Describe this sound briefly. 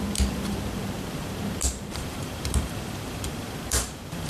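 Lego Technic pieces pressed together by hand.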